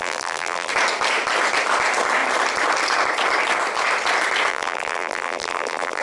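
Audience applauding: a burst of dense clapping that starts suddenly and fades out at the end.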